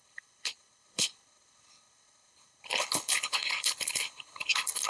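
Two sharp clicks half a second apart, then from about three seconds in a dense crackling rustle of a cardboard product box and tissue paper being handled.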